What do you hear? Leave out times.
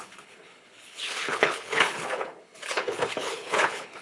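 Paper instruction booklet being handled and leafed through, rustling in about three stretches with a few sharp ticks.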